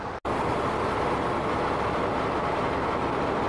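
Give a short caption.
DB class 218 diesel locomotive's engine running close by, a steady loud mechanical noise.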